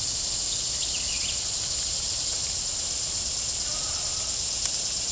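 Steady, high-pitched drone of an insect chorus in summer woods, with a few quick bird chirps about half a second in and a faint click near the end.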